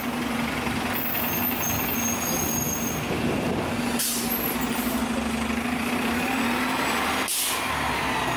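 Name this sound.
street traffic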